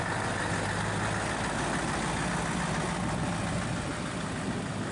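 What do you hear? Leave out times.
Heavy truck engines running as trucks move past.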